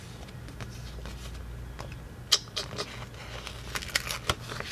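Paper planner stickers being handled and a sticker peeled off its backing sheet: a quick run of sharp paper clicks and crackles in the second half, with the loudest snap about halfway through.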